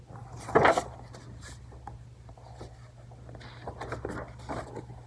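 Rustling and handling of a hardcover picture book as its pages are turned, with one louder brush of paper about half a second in and faint scattered rustles later, over a low steady hum.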